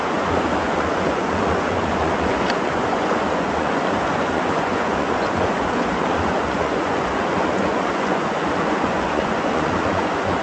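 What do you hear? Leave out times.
River current rushing over a shallow, rocky riffle.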